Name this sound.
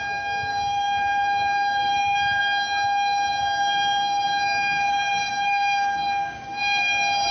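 train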